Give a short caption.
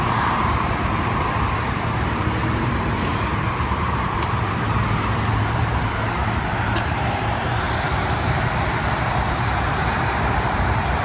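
Steady road traffic rumble.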